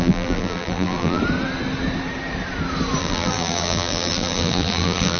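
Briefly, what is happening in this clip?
Emergency vehicle siren wailing.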